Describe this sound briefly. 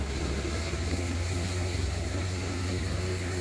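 Tractor diesel engine running steadily.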